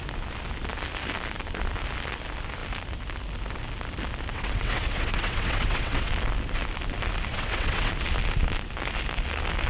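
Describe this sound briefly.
Steady rain falling, heard as a dense even hiss over a low rumble.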